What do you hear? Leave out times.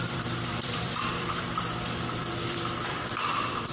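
Large K'NEX ball machine at work: plastic balls clicking and clattering irregularly along the plastic tracks and lifts, over a steady low hum.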